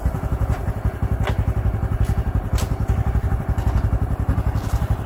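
Honda Super Cub C125's 125 cc air-cooled single-cylinder four-stroke engine idling, with an even, rapid low pulse from its firing strokes.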